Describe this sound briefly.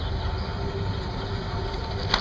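Diesel-hauled train pulling slowly away: a steady low rumble and engine hum.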